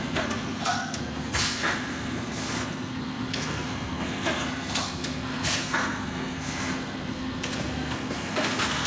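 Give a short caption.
Two-cavity PET bottle blow molding machine running.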